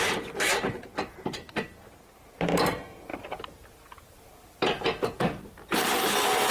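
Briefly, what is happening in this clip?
A socket ratchet clicking in quick runs as bolts are turned.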